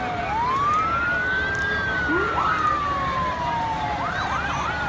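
Fire truck siren wailing: the pitch sinks slowly, rises, sinks slowly again, then breaks into a few quick yelps near the end. Under it runs the steady low rumble of the trucks.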